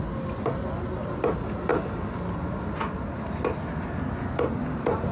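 A large knife chopping a fish into steaks on a wooden chopping block: about seven sharp, irregularly spaced chops as the blade hits the wood.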